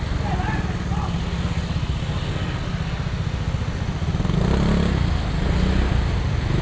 Sec., Jiangning Rd., 板橋區, New Taipei City - Walking in the traditional market
Walking through the traditional market, Cries of street vendors, A large of motorcycles and people are moving in the same street